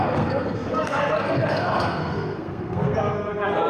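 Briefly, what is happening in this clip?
A basketball game in a gymnasium: a ball dribbling and bouncing on the hardwood court among players' shouts and calls.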